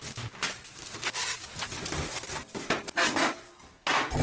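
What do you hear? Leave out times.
Light clinks, taps and rattles of sheet metal and tools being handled while a flue shroud is fitted.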